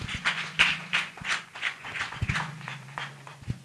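Audience clapping after a speech, a quick patter of claps that thins out and fades over about three and a half seconds.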